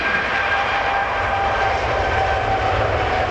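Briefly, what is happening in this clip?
Cargolux Boeing 747-8F freighter's four GEnx turbofans at takeoff power through the takeoff roll and climb-out: a loud, steady jet roar with a whine that falls in pitch as the aircraft goes past.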